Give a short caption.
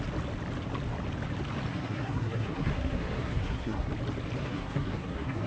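Wind and water rushing along the hull of an Impulse 26 sailboat under sail, as a steady wash.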